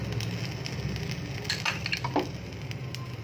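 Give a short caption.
Buttered bread slices sizzling softly in a nonstick frying pan.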